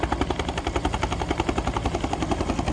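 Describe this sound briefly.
Bell UH-1 Huey helicopter coming in to a low hover, its two-bladed main rotor beating in a rapid, steady chop over its turbine engine.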